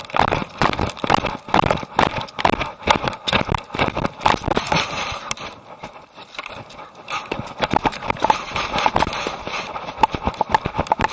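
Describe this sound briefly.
Rapid, dense footfalls and scrapes of a running Akita's paws on dirt and leaf litter, picked up close by a camera carried on the dog.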